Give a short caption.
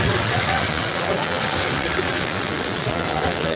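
Power wheelchair football in play: a steady hubbub of players' and spectators' voices, with about six dull thuds spread through it as the ball is struck by the chairs' foot guards.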